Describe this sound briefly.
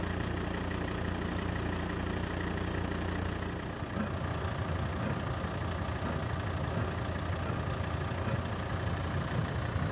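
Volvo ARDIC 912D fuel-fired coolant pre-heater running, with a steady whirring drone from its combustion fan and burner: the heater working again after repair.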